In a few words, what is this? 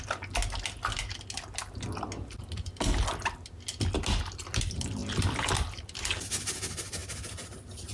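mortar and pestle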